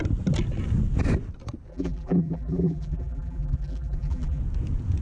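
A few short knocks and rustles from handling a fishing rod in a kayak, the loudest a little over two seconds in, over a steady low rumble of wind on the microphone.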